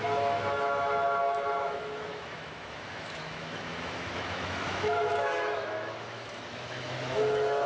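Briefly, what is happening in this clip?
Amtrak passenger train led by a GE P42DC diesel locomotive blowing its horn for a grade crossing: three chords, long, short, long.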